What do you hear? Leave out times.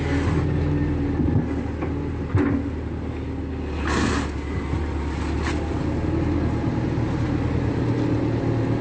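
Kato crawler excavator's diesel engine running under digging load, its level rising and falling as the arm works. Several sharp knocks and clanks from the bucket and arm come at irregular moments.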